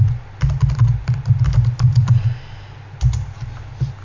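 Typing on a computer keyboard, very loud with the microphone on the same desk: quick runs of keystrokes, a pause about two and a half seconds in, then a last short run.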